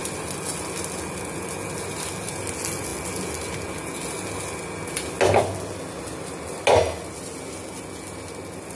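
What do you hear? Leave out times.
Egg omelette sizzling steadily in oil in a nonstick frying pan.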